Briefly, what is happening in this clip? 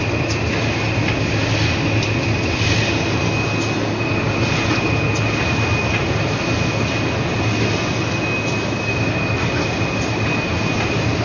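Servo-driven automatic toilet roll and kitchen towel packing machine running: steady mechanical noise with a constant high whine and scattered light clicks.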